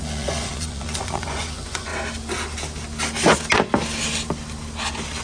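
Two sharp knocks about three seconds in, and a lighter one near the end, as the mitered plywood panels of a shelf box are handled during a test fit, over a steady low hum.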